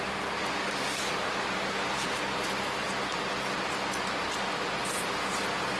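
Steady background hiss with a faint low hum, and a few faint soft ticks scattered through it.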